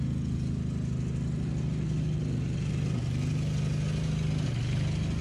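A vehicle engine idling steadily, a low, even running sound that holds the same pitch throughout.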